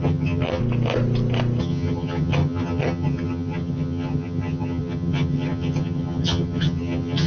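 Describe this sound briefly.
Chewing and biting into a large roasted chicken leg with crisp skin, with a few sharp crunches.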